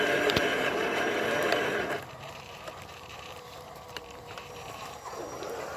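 Electric motors and gear drives of 1/10-scale RC crawler trucks whining as they drive, loud for about two and a half seconds, then dropping suddenly to a faint steady hum.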